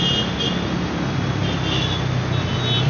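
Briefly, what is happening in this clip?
Road traffic hum.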